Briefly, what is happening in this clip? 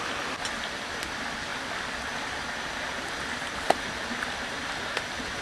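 Steady rush of a stream flowing over rocks.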